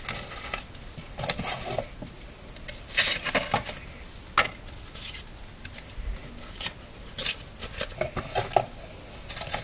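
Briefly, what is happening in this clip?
Sheets of paper and cardstock rustling and tapping as they are handled and laid down on a journal page: scattered light clicks and short rustles.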